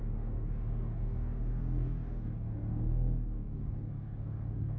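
Tuned VW Golf GTI TCR's 2.0-litre turbo four-cylinder, fitted with a Milltek 3-inch downpipe and no particulate filter, heard from inside the cabin at low revs. It runs steadily, swells and rises slightly in pitch about three seconds in, then eases off.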